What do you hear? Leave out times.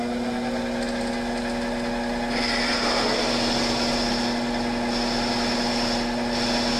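Small benchtop lathe motor coming up to speed and running with a steady hum.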